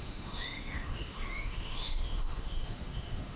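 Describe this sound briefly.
Several songbirds singing, with short varied chirping and warbling phrases overlapping one after another.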